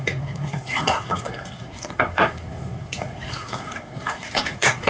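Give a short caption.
A drink poured from a bottle into a glass, with several sharp knocks of glasses and bottles on the table.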